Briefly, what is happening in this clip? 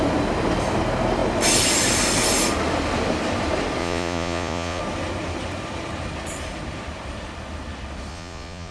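Class 142 Pacer diesel multiple unit, two units coupled, running into the platform. Its engine and wheel noise grows steadily louder as it passes close by and fades as it moves away down the platform.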